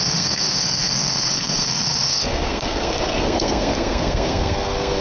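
Steady high-pitched chorus of insects, which cuts off abruptly about halfway through. Faint rustling and a few small clicks follow.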